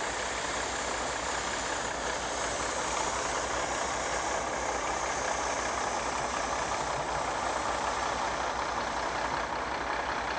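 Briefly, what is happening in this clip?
FS ALn 668 diesel railcar running, a steady engine-and-rail noise.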